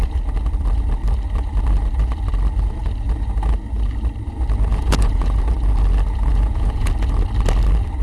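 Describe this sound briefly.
Wind buffeting the microphone of a camera riding along on a mountain bike over a dirt track, with many sharp knocks and rattles from the bike and camera mount over bumps.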